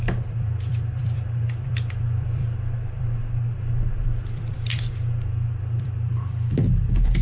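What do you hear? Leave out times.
Light metallic clicks and scrapes of a small screwdriver working against the shaft and gear of a disassembled spinning reel.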